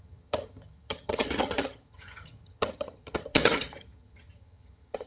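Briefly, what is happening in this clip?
Small toy cars clicking and clattering against one another as they are picked up, moved and set down, in irregular clusters of sharp clicks.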